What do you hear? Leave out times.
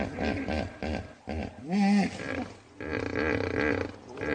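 Hippopotamus calling: runs of pulsing grunts.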